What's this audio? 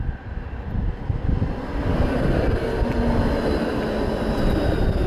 Sound effects > Vehicles
A Tram passes by
A tram passing by. The sound was recorded at Hervanta (Tampere, Finland). The sound was recorded using Google pixel 6a microphone. No extra gear was used and no editing was performed. The sound was recorded for further classification model development, with a goal to classify vehichles by sound.
Passing, Tram-stop